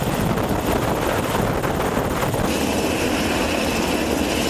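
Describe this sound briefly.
Military helicopter hovering low overhead, its rotor and turbine noise steady and loud. The sound shifts abruptly a few times as the footage cuts between shots.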